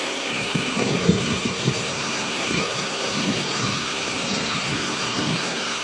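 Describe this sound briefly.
Electric drill running steadily with a steady whine, spinning a long-shafted paddle in a plastic bucket of potatoes under a hose spray to scrub the skins off. Water sloshes, and the potatoes knock against the bucket now and then.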